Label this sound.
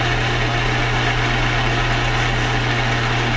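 metal lathe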